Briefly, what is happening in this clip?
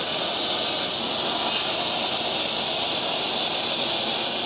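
Plasma arc of a Torchmate 4800 CNC plasma table cutting sheet metal with freshly changed consumables: a steady hiss that starts suddenly as the arc fires and holds through the cut.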